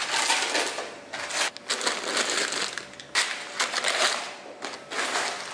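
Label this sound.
plastic packaging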